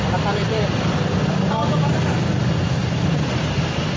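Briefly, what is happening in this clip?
Steady engine and road noise of a motor vehicle moving through traffic.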